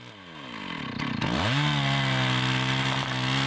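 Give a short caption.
Two-stroke chainsaw felling a pine tree.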